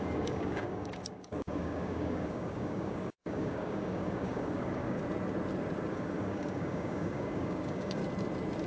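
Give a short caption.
Steady engine and road noise inside the cabin of a moving Peugeot car.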